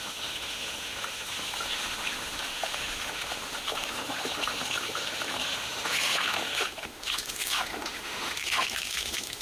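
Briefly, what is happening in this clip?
Water trickling steadily.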